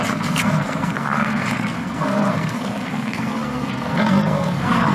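American bison bulls bellowing in the rut: deep, drawn-out roars from several animals, overlapping with no break.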